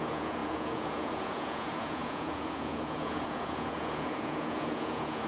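Gondola station machinery running: a steady mechanical rumble and hum as the cabin's hanger wheels roll along the station rail and the drive wheels turn overhead.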